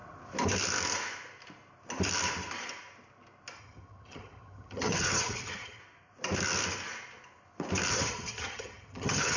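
An 80cc pocket bike's four-stroke single, freshly primed with fuel, being kick-started six times: each kick gives a short burst of the engine turning over, but it never catches. The kicks come about every second and a half, with one longer pause near the middle.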